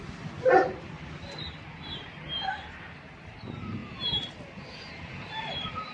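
A dog barks once under a second in, then gives a few soft falling and rising whimpering whines. Small birds chirp faintly in the background.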